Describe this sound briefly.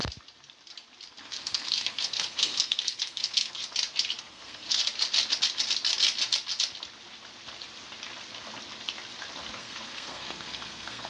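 Tofu and tempe in sweet soy stew simmering and sizzling in a metal wok, a dense crackling hiss, with the spatula now and then scraping the pan.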